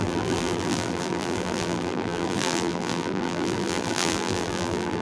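Plastic packaging rustling and crinkling as a courier pouch and a clear poly bag are handled and opened, in uneven bursts.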